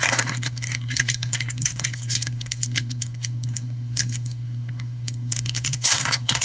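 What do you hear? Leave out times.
Foil Pokémon booster pack being torn open and crinkled, in scattered bursts of rustling and tearing.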